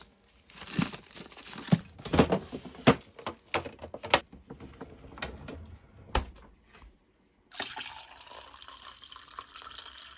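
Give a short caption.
Frozen zip-top freezer bags and plastic packaging rustling, crinkling and knocking as they are handled.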